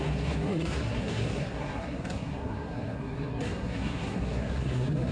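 Supermarket background noise: a steady low rumble with a general hubbub and a few faint clicks, as from shopping carts rolling nearby.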